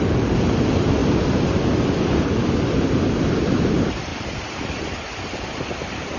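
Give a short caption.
Ocean surf washing over a rocky shore, mixed with wind on the microphone as a steady rushing noise.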